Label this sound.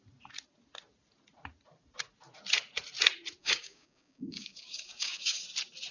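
plastic packaging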